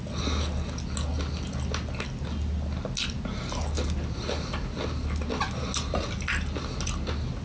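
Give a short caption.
A person chewing and eating flatbread and rice close to the microphone: faint, scattered mouth clicks and smacks, over a low steady hum.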